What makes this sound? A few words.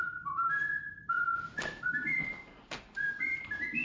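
whistling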